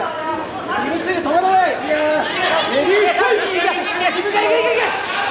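Kickboxing crowd and cornermen shouting, several voices calling out at once over each other.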